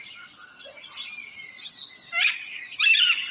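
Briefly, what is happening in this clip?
A dawn chorus of several wild birds calling in forest.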